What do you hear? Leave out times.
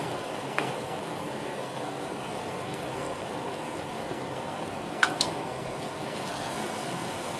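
Luqaimat dough balls deep-frying in hot oil in a small saucepan, a steady sizzle throughout.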